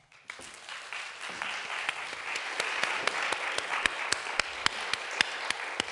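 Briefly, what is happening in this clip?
Audience applause.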